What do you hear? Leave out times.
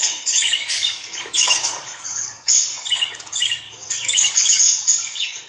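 Budgerigar chatter: a quick, continuous run of high chirps, warbles and squawks with brief pauses.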